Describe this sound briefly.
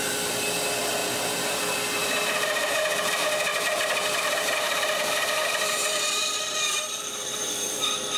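Bandsaw running and cutting through a hard black poison wood (chechen) guitar neck blank.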